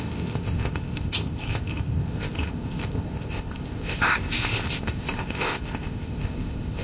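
A fork scraping and clicking in a takeout food container as chow mein noodles are lifted out, with light handling noises. The loudest is a short scrape about four seconds in.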